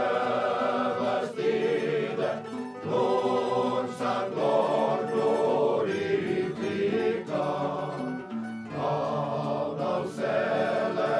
France, Ille, Goigs dels Ous - Goigs dels Ous
Goigs dels Ous (Joy of Eggs) are traditional Easter songs, ancient Catalan hymns sung by male choirs, singing at people's places at night the two weeks before Easter.